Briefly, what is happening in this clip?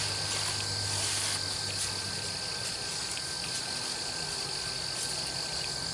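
Insects singing in a steady, high-pitched chorus.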